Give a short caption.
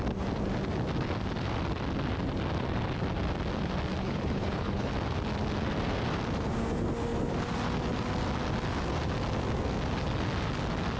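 Heavy wind rushing over the microphone of a Kawasaki Ninja ZX-10R at riding speed, with the bike's inline-four engine running underneath at a fairly steady pitch that drifts slowly up and down.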